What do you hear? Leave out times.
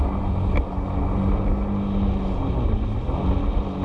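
Jet ski engine running under way, its pitch rising and falling with the throttle, over the rush of water and wind. The sound dips briefly a few times.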